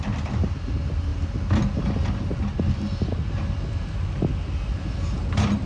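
Komatsu D61EX bulldozer working, its diesel engine running with a dense low rumble and steel tracks clanking, with two louder clanks, one about two seconds in and one near the end.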